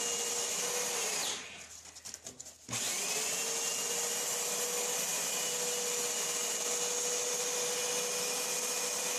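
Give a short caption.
Electric drill spinning a red oak handle blank on a drill-driven lathe jig while a 100-grit sanding disc is held against the turning wood, a steady motor whine.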